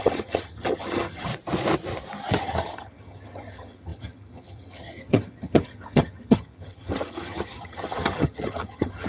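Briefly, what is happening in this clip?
Backpack being packed by hand: fabric rustling and gear shuffling as items are pushed down into the pack.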